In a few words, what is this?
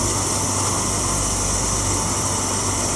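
waterjet cutter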